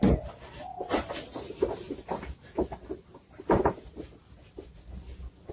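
A whiteboard being wiped clean with an eraser: a series of short, uneven rubbing strokes across the board.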